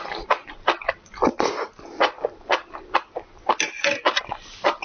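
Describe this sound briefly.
Close-miked eating of enoki mushrooms in chili sauce: a steady run of wet chewing and mouth clicks.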